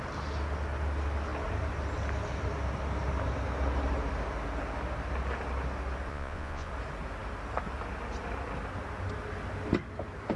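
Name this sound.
truck engine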